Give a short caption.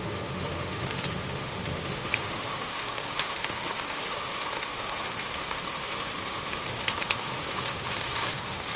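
A few sharp clicks over a low steady hum.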